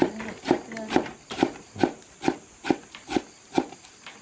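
Large kitchen knife chopping fresh herbs on a wooden cutting board: nine even chops, about two a second, stopping shortly before the end.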